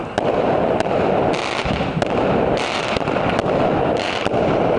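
Fireworks going off: a continuous dense crackle with a string of sharp bangs about every half-second to second, and short spells of high hiss several times in between.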